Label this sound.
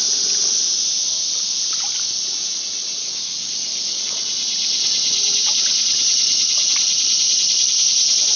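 insects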